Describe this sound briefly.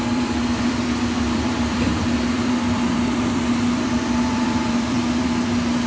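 Dayton 1TDU2 blower of a homemade laminar flow hood running steadily, pushing air through its HEPA filters: a steady low hum over an even rush of air.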